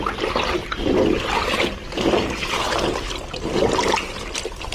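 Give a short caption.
Tap water running into a plastic basin while clothes are kneaded and scrubbed in it by hand, with splashing and sloshing.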